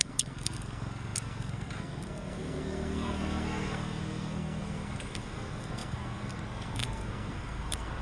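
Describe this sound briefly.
Road traffic.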